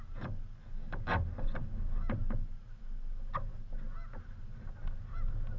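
Wing paddle strokes in calm lake water: short, sharp splashes at an irregular pace, about one or two a second, over a steady low rumble.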